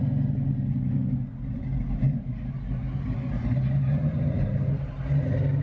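A car engine running, with a loud, steady low rumble.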